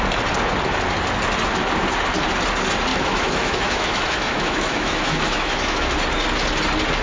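Model railway steam locomotive and coaches running along the track: a steady rolling rumble of wheels on rail with faint clicks.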